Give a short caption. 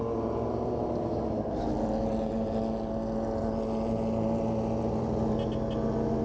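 Motorcycle engine running under way, its note rising under the throttle and dropping at each gear change several times.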